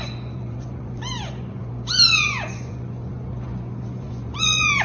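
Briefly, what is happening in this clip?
Young kittens meowing.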